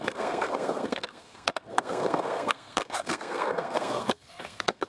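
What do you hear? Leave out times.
Skateboard wheels rolling on concrete, broken by many sharp clacks of boards popping and landing.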